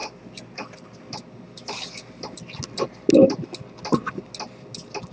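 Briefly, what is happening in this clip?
Pocket chronometer with an Earnshaw detent escapement being wound at the crown.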